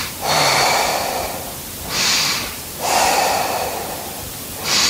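A woman's faint, slow deep breathing: a few long breaths in and out, each a soft hiss separated by short pauses.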